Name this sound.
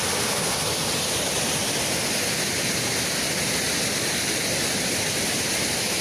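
waterfall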